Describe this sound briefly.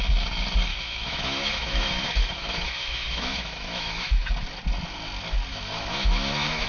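Honda CRF250 dirt bike's single-cylinder four-stroke engine through an HGS aftermarket exhaust, revving up and down as it climbs a rough trail, with low thumps and a few sharp knocks.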